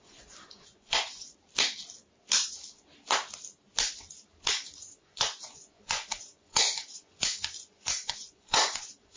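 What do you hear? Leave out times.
Wet slaps of ground-meat hamburger mixture being tossed from palm to palm to knock the air out, about eighteen sharp slaps at a steady rhythm.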